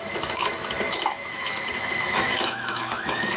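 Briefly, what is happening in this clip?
KitchenAid stand mixer running with its metal meat-grinder attachment, grinding raw bone-in chicken thighs: a steady motor whine with frequent cracks and crunches as the chicken bones go through the grinder.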